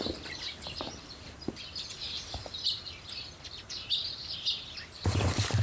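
Small birds chirping on and off, with footsteps in snow about once a second. About five seconds in, a louder rushing noise starts abruptly.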